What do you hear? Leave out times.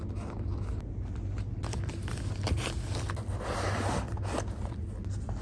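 Packing a fabric laptop bag by hand: rustling, a few sharp clicks and knocks, and stretches of zipper and fabric noise, over a steady low hum.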